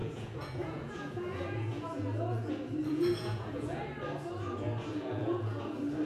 outside light rain, almost dark already, cups, people keep saying 'adíjo' ...
Ljubljana, Slovenia, 4 March 2015, 17:45